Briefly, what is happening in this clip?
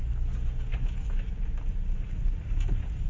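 Cabin of a Land Rover Freelander 1 TD4 diesel driving slowly along a rough, unsurfaced lane: steady low engine and road rumble, with knocks and rattles as it goes over bumps.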